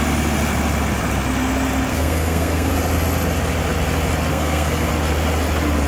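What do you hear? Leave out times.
Heavy diesel engine of a bulldozer or dump truck running steadily, a constant low drone, with a few abrupt shifts in its low tone.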